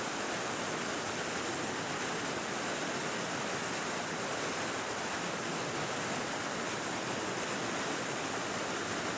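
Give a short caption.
Whitewater rapids rushing loudly and steadily.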